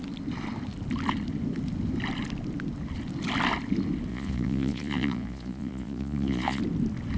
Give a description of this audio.
microphones on the ground of lakeshore: small omni and geophone with spike...